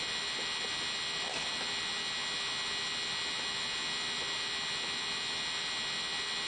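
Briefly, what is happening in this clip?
Steady electrical hum and hiss of the recording setup, with no speech.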